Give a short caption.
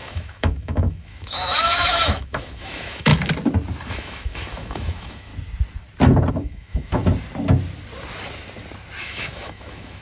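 Cordless drill-driver backing out the screws of a heat pump's access hatch.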